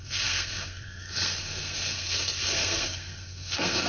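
Thin clear plastic bags crinkling and rustling as they are handled and stuffed into a wooden box, with a couple of sharper crackles near the end.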